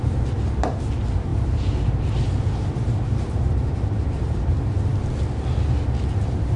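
A cloth towel rubbing over a plastic headlight lens in short wiping strokes, over a steady low rumble. There is one sharp click about half a second in.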